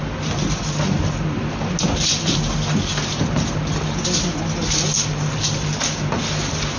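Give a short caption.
Wallpaper being handled and worked on a pasting table: scattered rustles, crackles and clicks of paper and hand tools.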